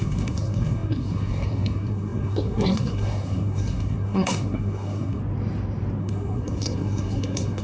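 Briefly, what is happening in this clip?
Crunchy bites and chewing of crispy deep-fried battered squid on a skewer: scattered sharp crackles.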